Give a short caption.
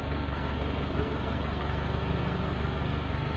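A steady low mechanical drone, like a motor or engine running, at an even level throughout.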